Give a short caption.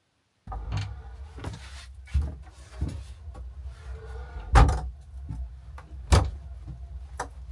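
Wooden plank door with a metal latch being opened and banged shut as someone comes in, with knocks and shuffling.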